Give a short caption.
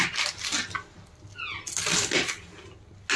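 Knife chopping a bunch of water spinach (kalmi shak) stems on a plastic cutting board: a few crisp crunching strokes, with gaps between them.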